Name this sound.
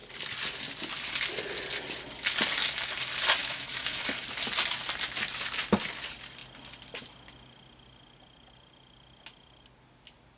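packaging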